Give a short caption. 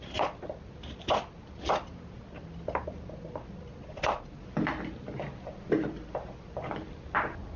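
Chef's knife chopping peeled sweet potatoes into chunks on a bamboo cutting board.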